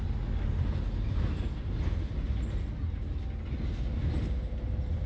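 Steady low rumble of engine and tyre noise inside a moving road vehicle.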